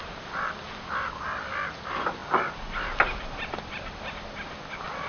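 Canvas drop cloth rustling, with a few short scrapes and clicks, as it is rolled up and tucked by hand. Birds call repeatedly in the background.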